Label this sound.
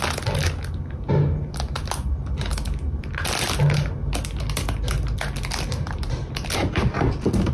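plastic bag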